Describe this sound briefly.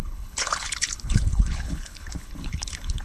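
Mud and shallow water squelching and sloshing as hands and feet work through a muddy wetland while fishing by hand, with irregular low thumps and a few sharp clicks.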